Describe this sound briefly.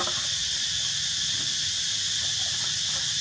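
Steady, high-pitched insect chorus, a continuous shrill drone.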